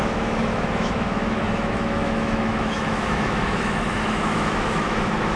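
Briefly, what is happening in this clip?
Bus engine and road noise heard from inside the cabin while driving, a steady drone.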